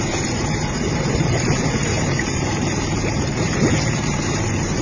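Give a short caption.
Motorboat engine running steadily as the boat cruises, with water rushing past the hull.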